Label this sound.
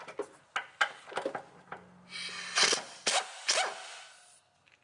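socket wrench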